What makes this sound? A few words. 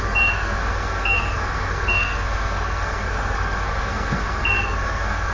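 heart monitor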